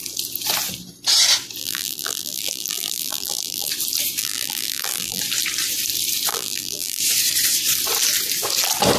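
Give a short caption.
Plastic-gloved hands massaging marinade into a raw whole chicken: irregular wet squelching and glove rustling, with a few louder slaps.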